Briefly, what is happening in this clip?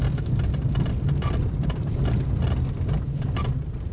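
Car cabin noise on a rough gravel and cinder track: a steady low rumble of engine and tyres.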